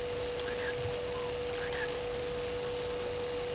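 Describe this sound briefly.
A steady single-pitched hum, an electrical tone picked up in the live camera's audio feed, over a faint background hiss.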